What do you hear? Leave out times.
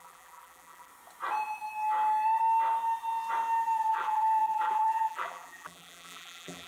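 H0 model steam locomotive's sound decoder.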